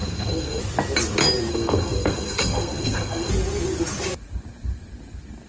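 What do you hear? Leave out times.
Dishes and cutlery clinking on a crowded meal table, with faint voices under them.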